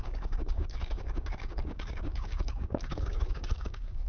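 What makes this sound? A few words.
chewing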